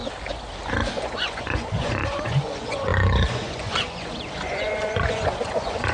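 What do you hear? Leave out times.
Domestic pigs grunting in quick runs of short strokes, a young boar and a sow during mating.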